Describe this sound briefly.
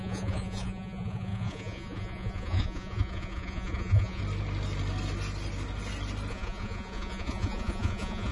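Komatsu D20P bulldozer's diesel engine running steadily.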